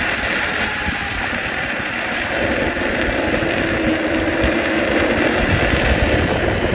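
Wind buffeting the microphone of a handheld camera on a selfie stick, a steady rush with an uneven low rumble.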